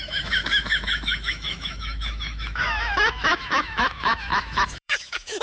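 Laughter: a fast run of high snickers, then louder laughs over the last few seconds, with a brief break about four and a half seconds in.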